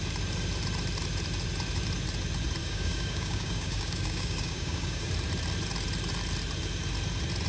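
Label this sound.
truck engine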